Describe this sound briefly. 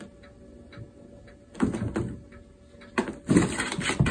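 Cardboard box being scraped, bumped and rustled by two kittens playing in and around it.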